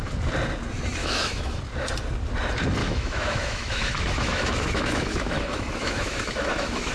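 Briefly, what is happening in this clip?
Mountain bike rolling fast down a dirt singletrack: tyre noise and the bike rattling and clattering over bumps, with many short knocks throughout and wind rumbling on the microphone.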